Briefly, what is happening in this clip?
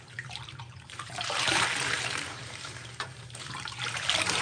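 A tap running into a stainless steel sink.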